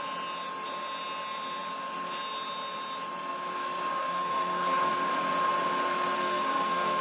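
Powermatic table saw running freely at speed, a steady whine over a hiss, before any cut is made.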